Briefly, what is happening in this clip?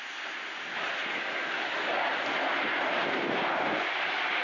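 Twin jet engines of a United Airlines Airbus A319 running at high power as it rolls down the runway, a rushing roar that grows steadily louder and swells unevenly.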